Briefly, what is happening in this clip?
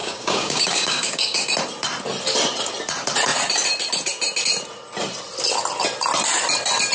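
Pressed steel LPG cylinder halves clanking and clinking against each other as they are handled, fitted together and stacked, a dense run of quick metallic knocks. The knocks thin out to fewer, ringing clanks in the later part.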